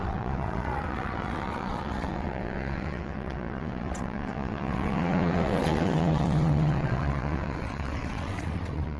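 Steady outdoor road-traffic noise, with a vehicle passing and growing louder about five to seven seconds in.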